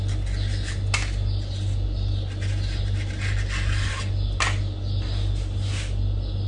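Close-up handling of a fondant bow and the rolled paper tubes inside its loops: irregular paper rustling and rubbing, with a sharp click about a second in and another about four and a half seconds in. A steady low hum runs underneath.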